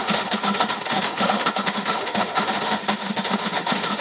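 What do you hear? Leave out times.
Commercial blender running at speed with 3/4-inch steel ball bearings in the jar: a dense, continuous rattle of the balls striking the jar and blade over the steady hum of the motor, heard through the blender's clear sound-enclosure hood.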